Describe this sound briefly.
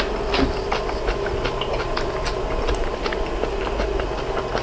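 Close-miked chewing of a mouthful of bread: a steady run of small wet mouth clicks and smacks, over a low steady hum.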